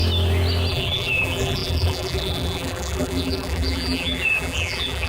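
Background ambient track of many birds chirping over a steady low drone, all fading out gradually.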